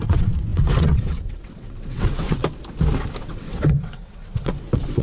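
Irregular knocks and thumps of people moving about and handling gear in an inflatable rubber boat, over a low rumble.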